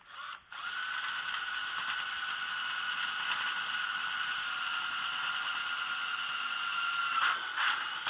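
Electric drill running at a steady high whine as it bores a hole through aluminum flashing and the grill's sheet metal for a pop rivet, ending with a few sharp knocks as it stops.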